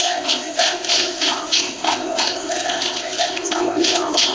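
Wooden dance sticks of the Goan Tonya Khel stick dance clacking together in a quick, steady rhythm, several strikes a second, with a group of voices chanting over them.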